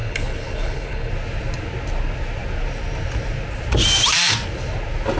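Cordless drill-driver driving screws into an electric bed actuator's housing during reassembly, in short runs, with one loud brief burst about three and a half seconds in.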